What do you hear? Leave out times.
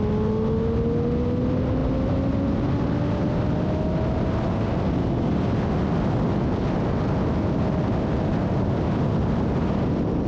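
Triumph Daytona 675's inline three-cylinder engine, fitted with a BMC racing air filter, heard from the rider's seat while riding.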